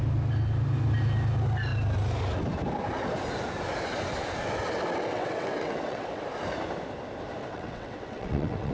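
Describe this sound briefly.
MBTA commuter rail train with a diesel locomotive passing a station platform.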